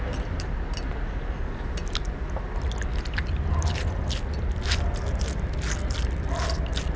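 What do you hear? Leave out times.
A person chewing a mouthful of fried leafy greens (saga bhaja).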